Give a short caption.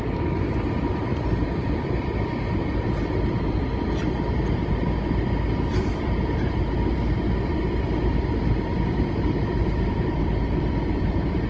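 Steady cabin noise of an Airbus A321-200 airliner on its approach to land: a low roar of airflow and the IAE V2500 turbofan engines, with a faint steady whine over it.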